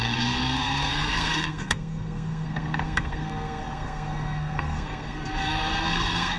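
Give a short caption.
Abarth 595 Turismo's tuned 1.4 turbo four-cylinder with an Akrapovic exhaust, running under way with its note rising and falling as it accelerates and eases off.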